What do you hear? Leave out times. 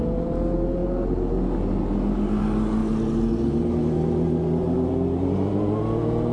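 Superbike engine running under way at speed.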